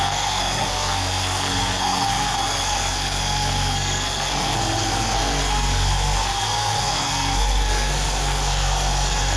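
Small dual-action polisher running steadily against a car door's paint with finishing polish, a steady motor whine over a hiss.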